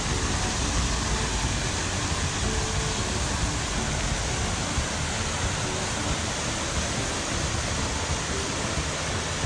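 Water of a large fountain splashing and falling, a steady rushing sound.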